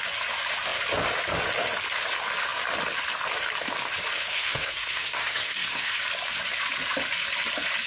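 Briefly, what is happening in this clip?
Outdoor ambience dominated by a dense, steady chorus of calling animals, insects or frogs, full of fine clicks.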